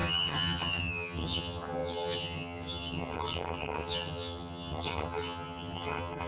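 A door latch clicks and the door swings open with a short falling squeak. Then birds chirp faintly outdoors, with a dog barking in the background.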